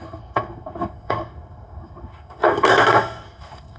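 Hand work on a scooter's plastic fuel tank area: a few light clicks and knocks in the first second and a half, then a louder clatter about three seconds in as parts are handled.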